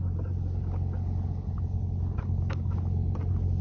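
A steady low rumble, with a few faint light clicks or taps.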